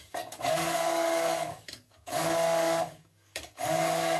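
Braun immersion blender switched on and off in short runs, about three bursts of a second each with brief gaps. It is blending tuna, anchovies and capers as oil is added to form an emulsion.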